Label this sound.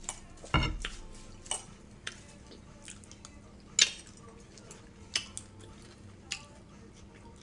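cutlery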